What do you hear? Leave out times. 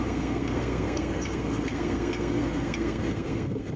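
Converted pickup truck's engine running steadily, with road and wind noise, heard from the open rear passenger bed; the engine note shifts slightly as it takes the curves.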